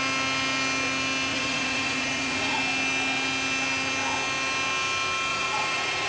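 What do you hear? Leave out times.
Bacci Master-Win 5-axis CNC working centre machining solid wood.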